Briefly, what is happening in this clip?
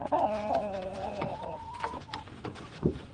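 Chickens in the coop: two long rising crows.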